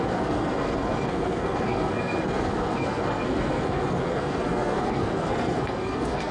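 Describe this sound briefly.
An R32 subway car running at speed, heard from inside the car: a steady loud rumble with scattered clicks from the wheels and a thin, steady high tone over it.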